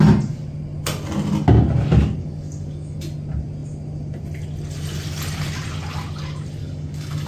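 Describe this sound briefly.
Rice being washed by hand in a stainless steel pot.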